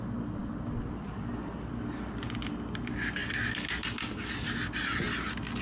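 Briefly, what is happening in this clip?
Pencil dragged along a steel rule on a sheet of 6061 aluminum, marking a cut line: two long stretches of scratchy rubbing.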